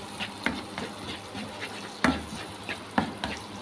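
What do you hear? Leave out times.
Minced garlic and shallots sizzling in hot oil in a nonstick wok, with a wooden spatula scraping and tapping against the pan in irregular clicks as they are stirred.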